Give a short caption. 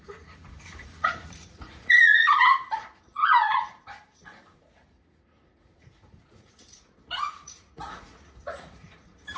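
Small fluffy dog whining and yipping excitedly in greeting, in two bouts.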